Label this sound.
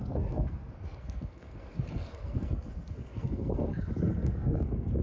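wind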